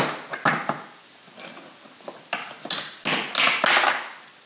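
Wooden toy train pieces knocking and clacking together as a child handles them, in several separate bursts of sharp clicks and knocks.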